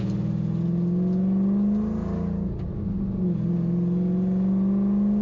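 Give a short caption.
V8 of an FPV GT heard from inside the cabin under acceleration.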